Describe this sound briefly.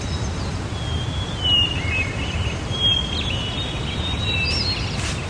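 Outdoor ambience: wild birds chirping and whistling over a faint, steady low rumble, with a few soft clicks late on.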